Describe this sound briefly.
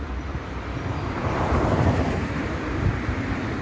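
A tram passing on its track.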